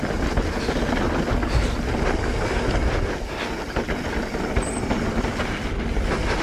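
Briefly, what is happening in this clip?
Mountain bike riding fast down dirt singletrack: a continuous rumble of tyres on packed dirt and wind, with scattered clicks and rattles from the bike over bumps.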